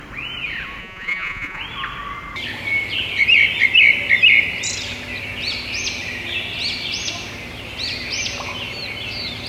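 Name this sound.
chirping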